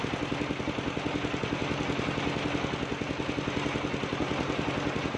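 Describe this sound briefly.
Engine-driven portable circular sawmill running steadily, its large circular blade cutting planks as the boards are pushed through.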